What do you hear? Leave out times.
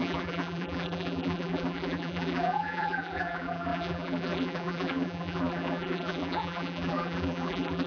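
Cars of a kiddie amusement ride rattling along their track with a steady clatter and a faint hum.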